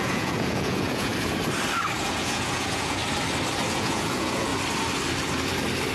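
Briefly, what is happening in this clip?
Car engines idling and running, a steady mixed engine noise.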